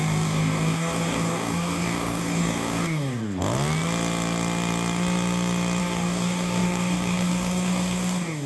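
Komatsu Zenoah 23 cc two-stroke brush cutter engine revved up with the throttle trigger and held at high speed for about three and a half seconds, dropping toward idle around three seconds in. It is then revved up again and held steady until near the end, when it falls back to idle.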